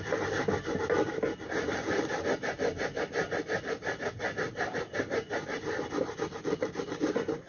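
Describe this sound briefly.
Coconut being grated by hand: the flesh of a half coconut rubbed back and forth against a handheld grater board, a steady rasping scrape in quick, regular strokes.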